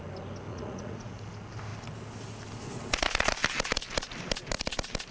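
A rapid, irregular string of sharp cracks and pops, like a string of firecrackers going off. It starts a little past halfway and lasts about two and a half seconds.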